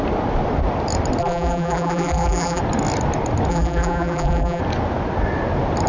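Fishing reel being wound in short spells, a fine rapid clicking that comes and goes several times while a mullet is brought in to the landing net, over a steady low rush.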